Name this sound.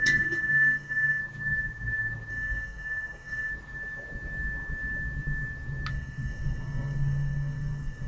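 tuning fork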